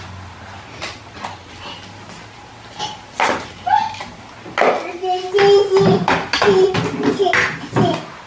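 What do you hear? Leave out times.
Flat microfiber mop pushed over a ceramic tile floor, its plastic head giving sharp knocks now and then, while a small child babbles.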